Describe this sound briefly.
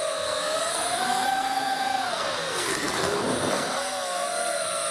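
Emax 2204 2300kv brushless motors and propellers of a ZMR250 racing quadcopter on a 4S lipo, heard from on board: a loud whine that rises and falls in pitch with the throttle, with three sharp dips where the throttle is chopped and punched again.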